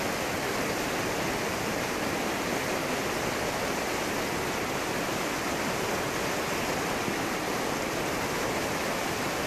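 Whitewater rapids of the Nagara River: fast, turbulent water rushing and churning over a rocky bed in a loud, steady roar.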